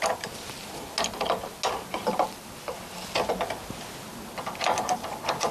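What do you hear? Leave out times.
Scattered small metallic clicks and ticks of a spanner and pliers on a motorcycle fork's top cap and damper-rod locknut as the top cap is locked off.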